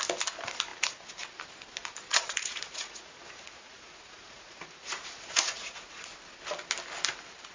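A paperback book being set onto a stack of plastic-covered paperbacks and the stack squared up by hand: four short bursts of crinkly plastic rustling and light taps.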